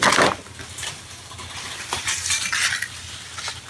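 Stiff cardstock being lifted and shifted by hand on a tabletop: a short paper rustle near the start, then faint rustling and light tapping of card on card.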